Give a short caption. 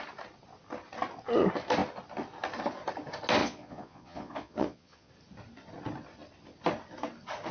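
Cardboard and plastic packaging of a Pokémon card collection box being worked open by hand: irregular clicks, taps and scrapes as a tightly jammed card is prised out of its insert.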